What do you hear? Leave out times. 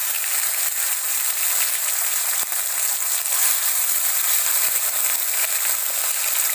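Spice-coated whole bata fish frying in hot oil in a kadai: a steady sizzle full of fine crackling. The fish are laid into the oil one by one.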